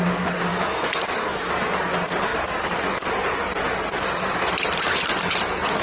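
Shallow stream water running steadily over rock, with scattered small sharp clicks as a handful of small plastic beads are scooped up and gathered in a palm, most of them in the second half.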